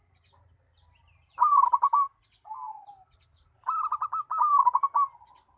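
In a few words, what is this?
zebra dove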